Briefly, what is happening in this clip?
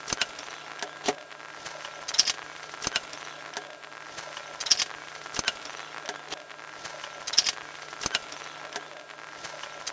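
Homemade drawing machine of wooden craft sticks, driven by a small electric motor: the stick linkage clicks and knocks as it swings the pencil.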